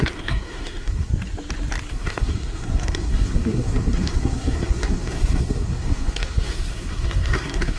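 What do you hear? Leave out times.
Mountain bike riding down a dirt singletrack: a continuous rumble from the tyres on the trail, with frequent clicks and knocks as the bike rattles over bumps and roots.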